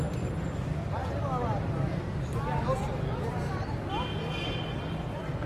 Ανθυπασπιστού Μιλτιάδη Γεωργίου, Ξάνθη, Ελλάδα - Central Square/ Κεντρική Πλατεία- 13:15
Men discussing, people talking distant, distant traffic.
Περιφέρεια Ανατολικής Μακεδονίας και Θράκης, Αποκεντρωμένη Διοίκηση Μακεδονίας - Θράκης, 12 May, ~14:00